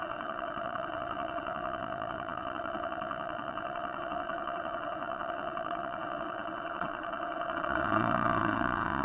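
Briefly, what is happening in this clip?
A motorcycle engine idling steadily while stopped in traffic.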